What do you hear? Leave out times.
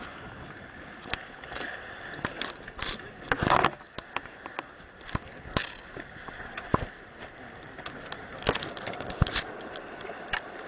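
Water rushing and sloshing past a sailing yacht's hull as it sails, with wind noise.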